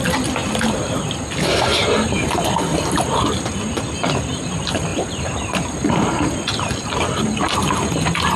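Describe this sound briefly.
Close-up mukbang eating sounds of rice and chicken curry eaten by hand: chewing, lip smacks and wet mouth clicks, coming irregularly.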